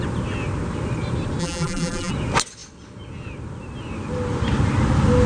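Golf driver striking a teed ball: one sharp crack about two and a half seconds in.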